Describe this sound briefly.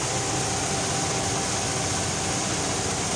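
Vladimirets T-25 tractor's air-cooled two-cylinder diesel running steadily under working load while pulling the Bizon Z020 harvester through wheat. The machine's drives add a steady whine to the engine noise, which is heard close up from the driver's seat.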